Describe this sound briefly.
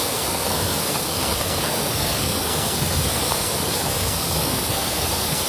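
Rain-swollen stream in flood: muddy water rushing and churning with a steady, unbroken noise.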